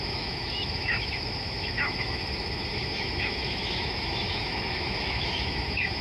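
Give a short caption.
Open-air wildlife ambience: a steady high insect drone over a soft hiss. Short, sharp bird calls are scattered throughout, a handful standing out above the rest.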